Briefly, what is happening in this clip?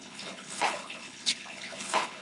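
Chef's knife cutting a peeled Moso bamboo shoot heart on a plastic cutting board.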